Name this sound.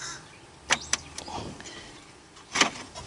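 crow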